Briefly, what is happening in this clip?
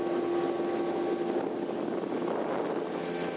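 Small boat's motor running steadily while under way.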